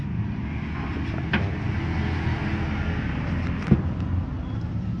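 A steady low drone of a running engine, with two short sharp clicks about one and a half and four seconds in.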